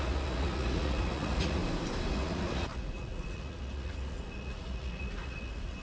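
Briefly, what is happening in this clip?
Steady low rumble of a moving vehicle.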